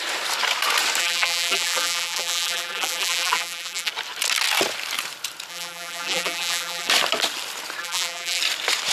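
Branches being gathered and thrown down, with twigs and leaves snapping and crackling in a run of irregular sharp cracks, the loudest cluster about halfway through.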